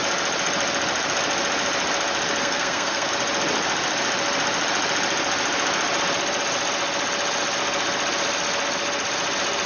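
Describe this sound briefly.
HIGHTEX 7201 single-head, 12-needle embroidery machine running steadily as it stitches a design into hooped fabric, with a steady tone running throughout.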